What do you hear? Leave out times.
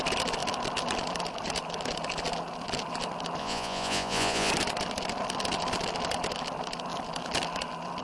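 A vehicle engine running at fairly steady revs, with constant rattling and knocking as it drives over a rough dirt track.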